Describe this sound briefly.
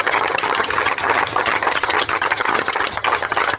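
A crowd applauding.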